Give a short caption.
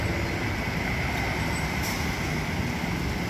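Road traffic on a busy multi-lane road: a steady low rumble of engines and tyres, with a thin high tone running through it and a few sharp clicks.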